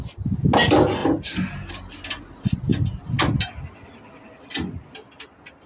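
Hands pulling at the wiring and metal fittings inside an opened gas boiler being stripped for scrap: scattered clicks, knocks and low thuds, with a scraping metallic rattle about half a second in.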